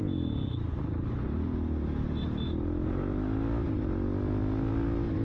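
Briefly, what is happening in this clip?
Supermoto motorcycle engine running under way.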